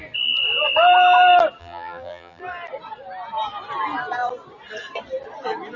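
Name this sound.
whistle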